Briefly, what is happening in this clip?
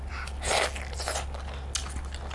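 A person biting into and chewing lobster meat, with small clicks and crackles as shell is pulled away between bites.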